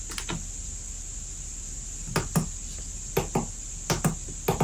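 Light taps and clicks of fingers pressing the rubber pads and buttons of an Akai APC Mini MK2 and a Wolfmix W1 MK2 controller: about eight soft taps, several in quick pairs, mostly in the second half.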